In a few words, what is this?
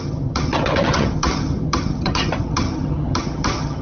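hand tools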